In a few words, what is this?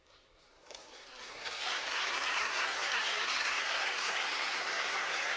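audience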